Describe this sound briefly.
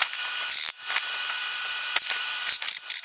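Metal clanks, taps and clicks from dismantling an old AEG drill press head.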